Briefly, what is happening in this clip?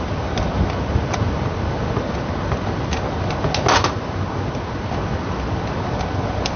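Scattered light metallic clicks and taps as an opened starter motor is handled and a screwdriver tip prods its planetary gears.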